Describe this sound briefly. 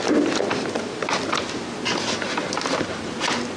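Lincoln Viking 3350 welding helmet's hard plastic shell being handled and turned over: scattered light clicks, taps and rustles.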